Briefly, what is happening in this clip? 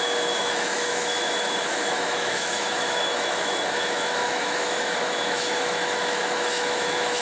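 Upright bagless vacuum cleaner running continuously as it cleans carpet, a loud steady rush of air with a constant high whine from its motor.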